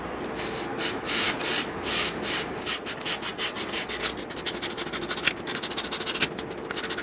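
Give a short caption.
Sandpaper on a sanding block rubbing down a white foam block.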